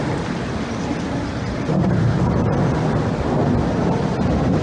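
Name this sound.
thunder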